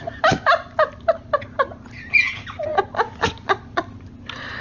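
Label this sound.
baby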